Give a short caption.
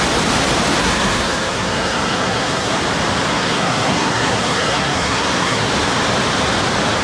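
Steady roar of the McCloud River waterfalls and rushing whitewater.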